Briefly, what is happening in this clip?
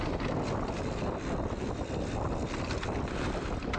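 Wind buffeting the camera's microphone as a mountain bike rides fast down dry dirt singletrack, with a steady low rumble of tyres on dirt and many short rattles and knocks as the bike goes over bumps.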